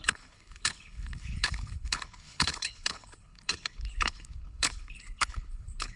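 Hoe blade striking and scraping stony, gravelly soil in sharp clicks about twice a second. Earth is being drawn up around young corn plants: moulding, or hilling, the corn.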